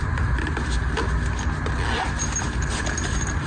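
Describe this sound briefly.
Zipper on a fabric EDC pouch being worked, in short rasping pulls, with handling rustles and a couple of light knocks as the packed pouch is turned over.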